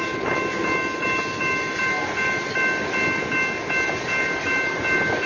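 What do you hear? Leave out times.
Coal train freight cars rolling steadily past a grade crossing, a continuous rumble and rattle of wheels on rail, with the crossing's warning bell ringing over it as a steady high ringing.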